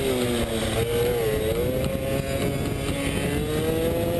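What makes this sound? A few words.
pit bike engine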